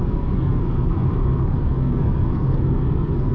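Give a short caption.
Steady road, tyre and engine noise of a BMW 220d xDrive Gran Coupe, with its four-cylinder diesel, driving at an even pace on the autobahn. It is a constant deep rumble with a faint steady tone on top, and nothing changes.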